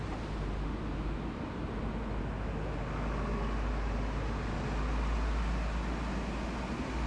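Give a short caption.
Steady rain and water noise with wind rumbling on the microphone.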